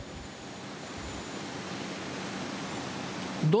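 Steady hiss of room noise with a faint low hum during a pause in a lecture; a man's voice resumes near the end.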